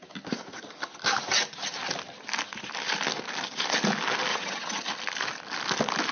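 Paper and plastic packaging of a boxed figure crinkling and rustling as it is unpacked, with adhesive tape being torn off; an irregular crackle that goes on throughout.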